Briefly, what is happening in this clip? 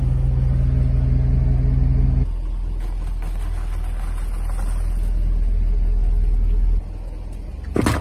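Car engine rumbling at low speed.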